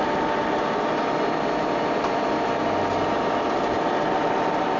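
Table drive of a Blanchard 20-36 rotary surface grinder running steadily, its motor and gearbox turning the round magnetic chuck with a steady whine and hum.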